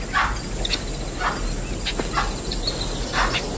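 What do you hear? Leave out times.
Scattered short animal alarm calls over a faint high insect whine.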